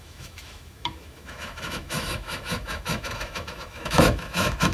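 Half-inch Narex bevel-edge chisel paring across hardwood end grain: a series of short scraping, shaving strokes, the loudest about four seconds in.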